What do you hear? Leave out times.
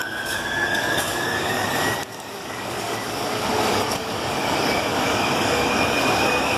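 355 kW, 3.3 kV slip ring induction motor starting uncoupled for a rotation check.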